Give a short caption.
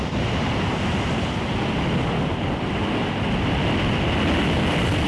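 Steady, low rushing noise of wind and surf, unbroken throughout.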